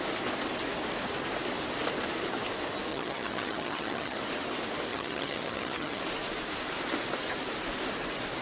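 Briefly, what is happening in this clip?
Steady recorded rain: an even, continuous hiss with no pattern or pitch.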